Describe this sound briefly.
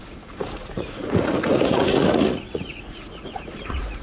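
Meat chickens peeping and clucking in quick repeated chirps.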